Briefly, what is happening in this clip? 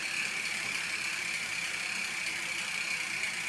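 Mountain bike rear freehub buzzing as the wheel is spun by hand: the ratcheting clicks run together into one loud, steady, high-pitched buzz, the 'rich-sounding' hub noise likened to Hope hubs.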